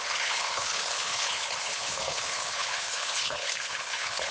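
Chicken pieces with potatoes, carrots and onion sizzling in hot oil in a pot while a wooden spoon stirs them. The spoon's scrapes and knocks come through as scattered clicks over a steady hiss.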